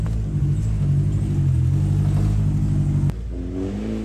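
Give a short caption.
Off-road 4x4 engine running steadily.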